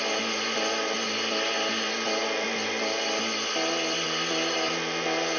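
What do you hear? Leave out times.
Scroll saw running, its fine reciprocating blade cutting through a small piece of wood in a steady, even sawing sound.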